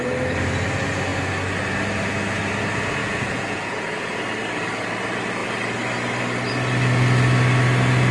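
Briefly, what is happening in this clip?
Off-road dump truck's diesel engine running, heard from inside the cab, its note sliding up and down as the truck drives.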